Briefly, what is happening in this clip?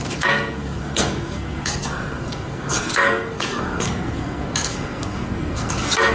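A spatula knocking and scraping against a cooking pot while diced raw mango is stirred into thick chili masala.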